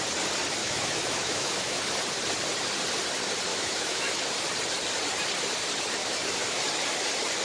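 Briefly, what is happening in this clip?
Steady rush of waterfalls pouring down a rock cliff face into a rocky river.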